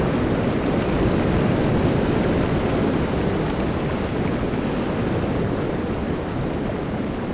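Steady rushing noise with no tune or beat, easing slightly in level toward the end.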